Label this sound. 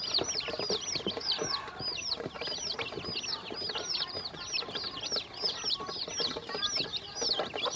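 chicks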